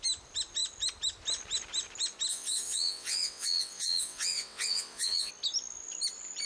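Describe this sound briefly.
Hairy woodpecker nestlings begging from inside the nest cavity.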